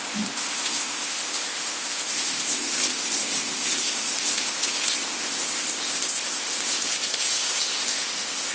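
Charred sal leaves crackling and rustling as hands peel open a leaf-wrapped parcel of roasted small fish, over a steady rain-like hiss.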